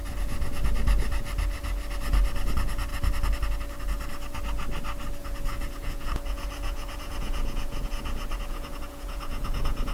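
Colored pencil shading on paper with quick back-and-forth strokes: a rapid, rhythmic scratchy rasp that stops near the end.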